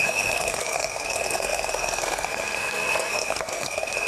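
Electric hand beater running at a steady speed, creaming soft butter in a mixing bowl: a steady high motor whine with rapid ticking.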